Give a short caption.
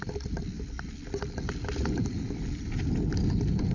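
Mountain bike descending a dirt singletrack: a rumble from the tyres on the dirt.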